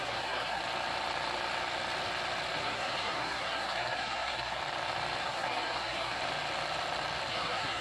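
Sewing machine running steadily at speed for free-motion embroidery, the needle stitching rapidly through fabric stretched in a hoop as green satin-stitch leaves are filled in.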